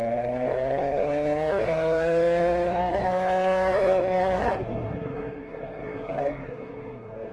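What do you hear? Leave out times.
Vintage racing kart's two-stroke engine heard onboard, revving in several short bursts through the corners.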